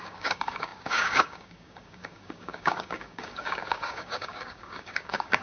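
A small cardboard box being opened by hand: short scraping and rustling sounds as the tuck flap is pulled out, with a few light clicks and taps.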